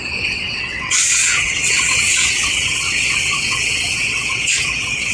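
Steady high-pitched chirring, insect-like, with a short loud hiss about a second in, a fainter one a second later, and a sharp click near the end.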